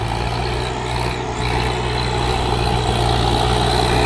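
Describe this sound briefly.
Swaraj 744 XT tractor's three-cylinder diesel engine running hard as it drives through loose sand and climbs a sandy slope.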